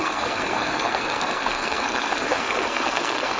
Minnehaha Avenue, Takapuna, Auckland, New Zealand - On the edge of lake and sea
Moving through various sonic fields between the Pupuke Lake out-flow and lava and the sea
26 August